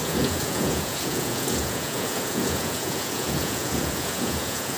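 Steady rain falling on a garden, an even hiss of drops.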